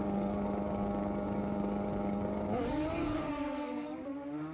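Suzuki Hayabusa drag bike's inline-four engine held at steady high revs on the start line, then launching about three seconds in: the pitch rises as it accelerates away down the strip and the sound fades.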